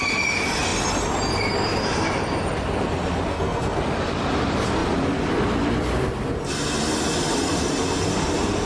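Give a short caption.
Iyotetsu type 50 tramcar with nose-suspended traction motors running in on street track and slowing for the stop, with a dense low rumble from the running gear.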